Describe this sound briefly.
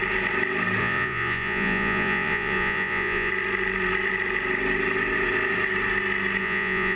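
Motorcycle engine running steadily while riding, heard from on board the bike.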